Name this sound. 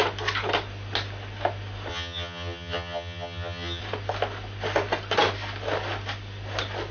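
monitor stand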